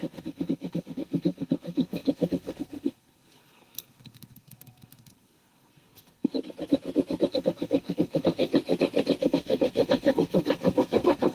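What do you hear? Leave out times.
Crayon rubbing quickly back and forth over paper laid on a cardboard leaf cutout, a fast run of scratchy strokes.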